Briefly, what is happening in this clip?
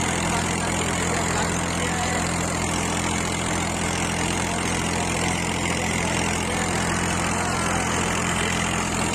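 Farm tractor's diesel engine running steadily at a constant pitch, heard close to the exhaust stack, while it pulls a rotavator through the field.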